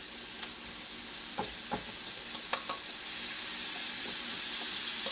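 Turkey burger patties sizzling steadily on a hot George Foreman electric contact grill, with a few light taps as more patties are handled and set down.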